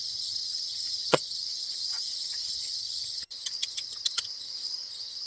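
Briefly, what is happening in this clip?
Steady, high-pitched insect chorus.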